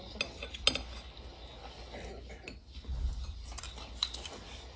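A metal spoon clinking against a ceramic plate: a few sharp clinks, about half a second and a second in and again near the end, with a dull bump about three seconds in.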